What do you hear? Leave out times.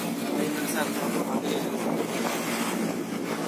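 Steady wind buffeting a handheld phone microphone, a continuous rumbling noise, with indistinct voices under it.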